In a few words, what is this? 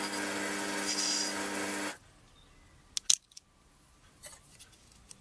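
lathe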